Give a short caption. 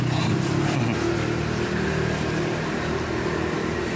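A cat purring right against the microphone.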